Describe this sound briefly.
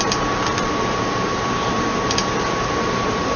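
Sharp clicks of a PICTEK wired gaming mouse's buttons, single and in quick pairs, scattered irregularly, over a faint steady high tone.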